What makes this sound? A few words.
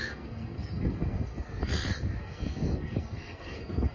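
bird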